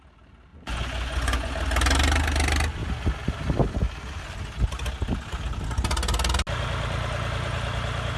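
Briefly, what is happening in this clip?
Loud diesel tractor engines running hard under load in a tractor tug-of-war, the John Deere 5050 D straining against the other tractor.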